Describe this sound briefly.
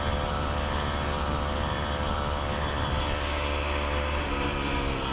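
49cc Motoped Survival Bike engine running steadily at cruising speed, with wind buffeting the microphone.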